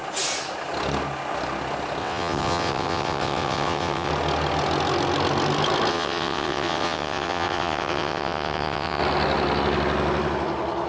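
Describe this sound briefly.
Old intercity bus engine running steadily as the bus arrives and stands.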